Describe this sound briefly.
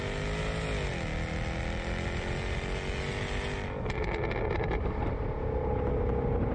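Jaguar F-Type R's supercharged V8 pulling hard under acceleration.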